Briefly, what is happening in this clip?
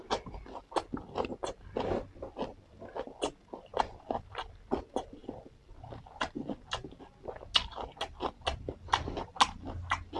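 Close-miked chewing of a mouthful of fresh raw herbs and lettuce, a long run of irregular crisp crunches and wet mouth clicks.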